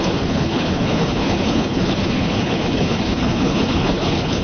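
Steady cockpit noise of an Ilyushin Il-86 airliner in flight: a constant rumble of airflow and its four turbofan engines, heaviest in the low end. Two faint ticks come near the start and near the end.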